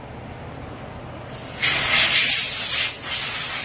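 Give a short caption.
Compressed air hissing from an air gun in about five bursts of varying length.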